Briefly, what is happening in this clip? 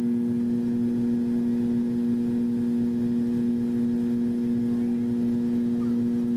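McDonnell Douglas MD-87's tail-mounted Pratt & Whitney JT8D turbofan heard from inside the cabin during the climb after takeoff: a loud, steady drone with a low hum and a few held tones that do not change.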